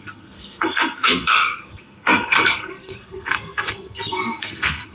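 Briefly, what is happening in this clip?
Screws being undone with a screwdriver from the back of an IFB front-load washing machine's top cover.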